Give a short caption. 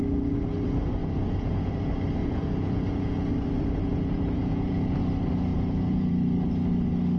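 Mack semi truck's diesel engine and exhaust running steadily as the truck drives.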